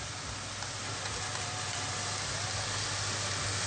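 Stir-fry vegetables sizzling in a hot wok on a gas stove, a steady hiss over a constant low hum, with a few faint clicks of a spoon against a plate as green beans are scraped in.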